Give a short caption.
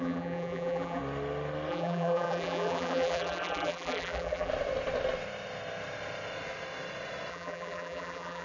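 Tuned BMW N54 twin-turbo straight-six revving under full throttle on a chassis dyno.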